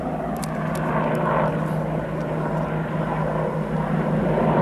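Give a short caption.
Apache attack helicopter flying overhead: a steady rotor drone with a fast, even rotor beat.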